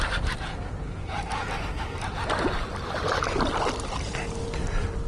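Wind rumbling on the microphone while a small bass is reeled to the bank on a baitcasting reel, with a few faint splashes and handling noises.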